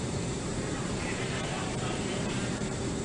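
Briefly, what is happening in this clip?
Steady low mechanical hum and hiss of a supermarket's refrigerated display cases and ventilation, unchanging throughout.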